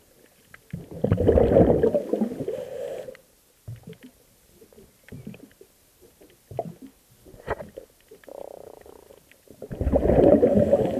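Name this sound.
diver bubbles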